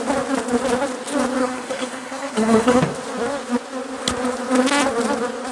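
Many honeybees buzzing in flight around an open, overcrowded hive: a dense, steady hum of overlapping wingbeats that wavers slightly in pitch, the sound of a crowded colony stirred up by an inspection.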